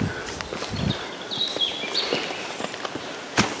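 A few soft footsteps on sandstone rock. A faint, thin, high call wavers in the middle, and a single sharp click comes near the end.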